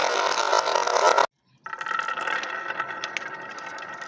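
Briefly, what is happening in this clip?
Many glass marbles rolling and clattering down the wavy grooves of a wooden Haba marble slope in a dense, continuous rattle.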